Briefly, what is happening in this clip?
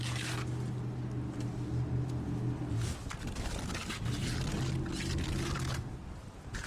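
A steel trowel scraping wet cement stucco across a block wall in several long strokes.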